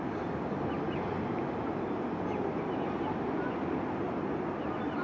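Steady rumble of distant airport noise, with a few faint, short high chirps over it.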